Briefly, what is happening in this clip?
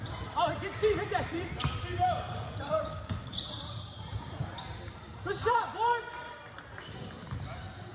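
A basketball dribbled and bouncing on a hardwood gym floor, with players' voices calling out over it, echoing in a large gymnasium.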